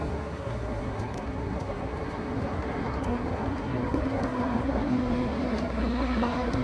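Steady engine drone, with a low hum that grows stronger about five seconds in.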